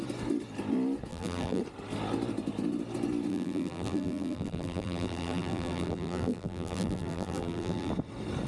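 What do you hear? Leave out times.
Dirt bike engine running under load while riding, its pitch repeatedly rising and falling as the throttle opens and closes and the gears change.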